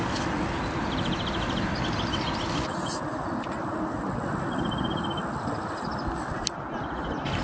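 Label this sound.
outdoor ambience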